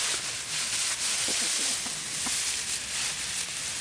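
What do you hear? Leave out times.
Dry rice straw rustling and crackling as handfuls are pulled from a pile and packed by hand into a bamboo-strip frame.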